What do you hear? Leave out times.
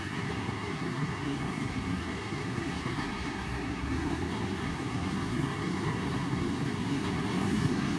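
Motor grader's diesel engine running steadily as the machine works.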